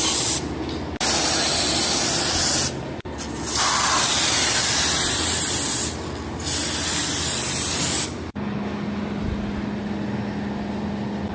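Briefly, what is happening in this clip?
Spray can with a red straw nozzle hissing in five bursts.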